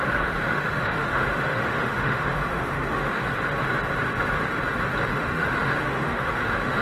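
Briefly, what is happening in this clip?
Motorcycle under way at a steady pace: its engine running under wind and road noise.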